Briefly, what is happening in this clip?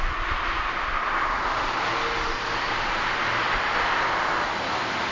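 Boeing 747-400's four Rolls-Royce RB211 turbofans running at taxi power.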